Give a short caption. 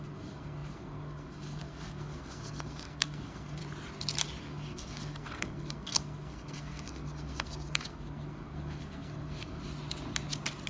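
Leather wallet, banknotes and cards being handled.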